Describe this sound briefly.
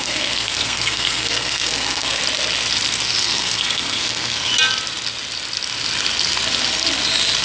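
Fish and potato slices sizzling in oil in a pot, a steady crackling hiss.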